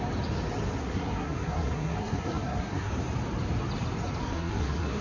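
Steady low rumble of a mountain bike being ridden over dry grass and dirt, mostly wind buffeting the phone's microphone, with the knobby tyres rolling.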